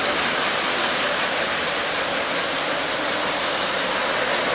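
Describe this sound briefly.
Remote-controlled LEGO trains running on plastic LEGO track: a steady whirring of small electric motors and rolling wheels.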